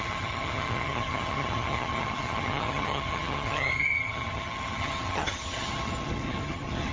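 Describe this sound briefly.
Inside a Yokohama Municipal Subway 1000 series car: a steady equipment hum over a low rumble, broken by a few sharp clunks.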